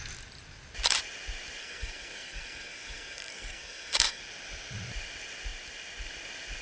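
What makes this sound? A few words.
camera shutter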